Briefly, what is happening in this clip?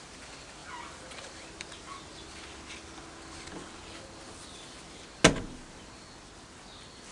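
Small steel fittings of a foot pump's hose connector clinking and clicking against each other and a bench vise as they are handled. The sharp metal clicks are scattered.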